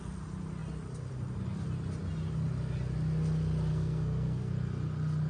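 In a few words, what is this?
engine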